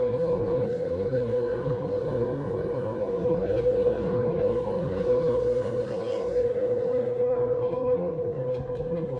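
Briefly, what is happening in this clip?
Passenger train running, heard from inside the carriage.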